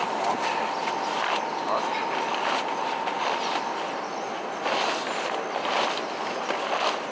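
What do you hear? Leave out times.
Soft rustling and scraping of nylon tent fabric and tarp, with scattered small knocks, as the damp tent floor is wiped dry by hand. A faint steady hum runs underneath.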